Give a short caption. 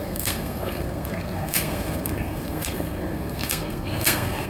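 Kitchen shears snipping through a raw chicken thigh around the bone to debone it: about seven sharp, short snips at an uneven pace.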